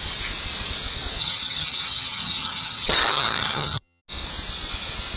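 A single PCP air rifle shot about two and a half seconds in, a sharp crack with a short fading tail, over a steady hiss.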